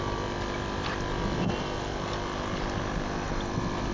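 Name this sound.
aerator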